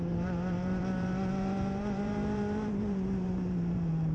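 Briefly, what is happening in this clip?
Open-wheel Formula race car engine heard onboard at racing speed.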